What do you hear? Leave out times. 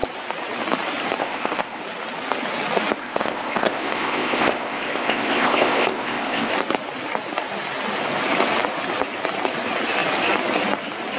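Rain falling steadily, with many individual drops ticking sharply close by over the hiss.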